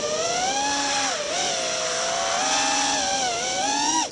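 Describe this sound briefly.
FPV racing quadcopter's T-Motor F40 II 2600kv brushless motors and three-blade 5-inch props whining in flight, as heard from the onboard camera, the pitch rising and falling with the throttle.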